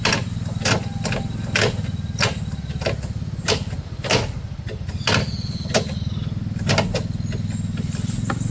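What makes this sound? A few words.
hand tools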